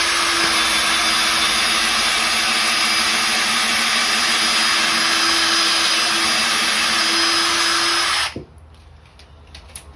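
Makita cordless drill running steadily at constant speed, boring a pilot hole deeper into a timber floor plate. It stops abruptly about eight and a half seconds in.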